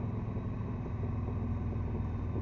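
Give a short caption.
Touring motorcycle's engine heard from the rider's seat while riding, with wind noise; the engine note climbs and drops repeatedly.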